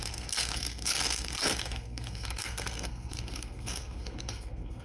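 Foil trading-card booster pack wrapper being torn open and crinkled by hand, loudest a little after a second in, then fainter rustling of the foil for the rest.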